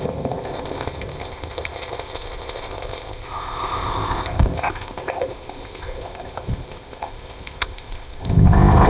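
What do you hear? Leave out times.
Underwater, a scuba diver's exhaled breath bubbling out of the regulator in four bursts of gurgling, with quieter water noise between.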